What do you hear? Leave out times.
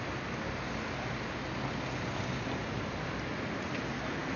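City street traffic noise: cars and buses running and passing in a steady mix, with a low engine hum underneath.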